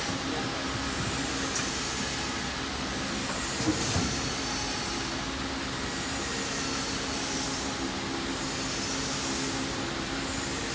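Steady running noise of a flakes bag-in-box weighing and filling line, with its vibrating net weighing scale and roller conveyor, with a steady low hum. A single thud about three and a half seconds in.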